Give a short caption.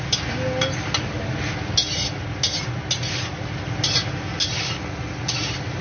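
Cucumber, shrimp and tomato stir-frying: a black slotted spatula scraping and knocking against a speckled nonstick pan over a steady sizzle.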